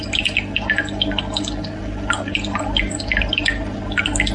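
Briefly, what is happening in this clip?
Water in a reef aquarium trickling and dripping, with many small irregular splashes over a steady low hum.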